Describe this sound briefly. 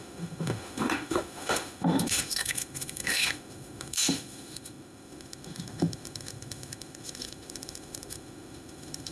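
Hands handling espresso gear: scattered clicks and clatter of the plastic dosing cup and portafilter.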